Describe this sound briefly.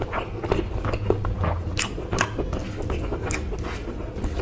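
Close-miked eating sounds: a man chewing and smacking mouthfuls of rice and curry eaten by hand, with frequent irregular sharp clicks.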